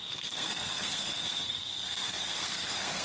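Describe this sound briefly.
Dumplings frying in hot oil.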